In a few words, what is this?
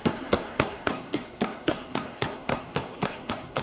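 finger tapping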